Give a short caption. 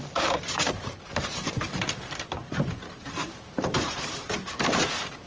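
Close-up rustling and scraping of a leather jacket and a cardboard box being handled next to the microphone, in several irregular bursts.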